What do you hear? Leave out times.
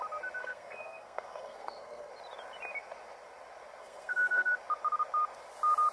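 Receiver audio of a home-built 40-meter direct-conversion QRP transceiver: Morse code signals keyed on and off over band hiss, their beat-note pitch changing as the dial is tuned across the band.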